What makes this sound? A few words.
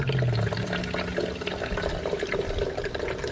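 pouring water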